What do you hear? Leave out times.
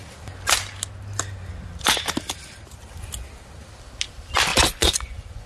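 Hatchet chopping into wood on a stump chopping block.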